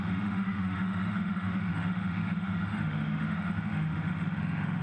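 DJI F550 hexacopter's six electric motors and propellers humming steadily in flight, heard from on board the drone, the pitch wavering slightly as the throttle shifts.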